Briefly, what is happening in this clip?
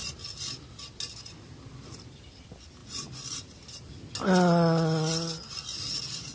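Eating from a metal camping cup: a utensil clinks and scrapes against the metal over and over, with mouth and sipping sounds.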